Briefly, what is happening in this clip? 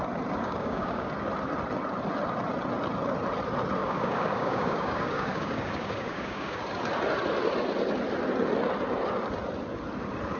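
Ridable miniature steeple cab locomotive and its train running along a small-gauge track.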